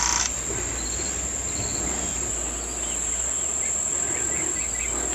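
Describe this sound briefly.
Steady high-pitched drone of insects, one unbroken tone.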